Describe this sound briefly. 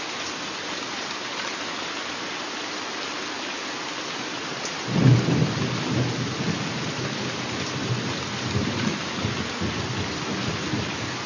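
Steady rain hiss.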